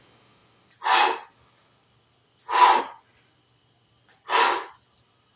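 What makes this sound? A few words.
breathing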